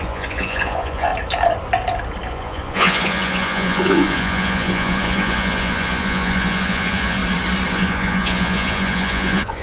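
Vinegar poured from a plastic bottle into a small plastic container, heard as faint trickling and clicks. About three seconds in, a kitchen faucet starts running into the container, a steady rush of water filling it, and it shuts off shortly before the end.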